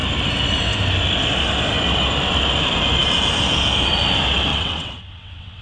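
HO-scale model train running on the layout: a steady rumble with a high whine over it, which cuts off abruptly about five seconds in.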